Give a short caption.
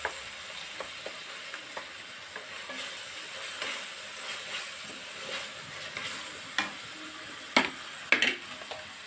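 Onion-and-spice masala with ginger-garlic paste sizzling as it is roasted in a stainless steel kadhai. A wooden spatula stirs and scrapes through it.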